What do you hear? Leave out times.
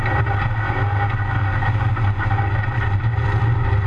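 Formula offroad (torfæra) buggy's engine running loudly, heard from inside the cockpit.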